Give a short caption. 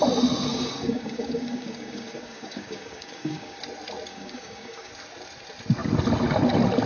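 Underwater scuba breathing through a regulator.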